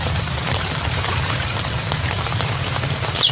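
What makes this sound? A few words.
monkey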